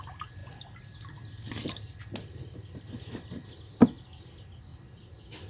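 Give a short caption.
Scattered water drips and small splashes, with small birds chirping throughout.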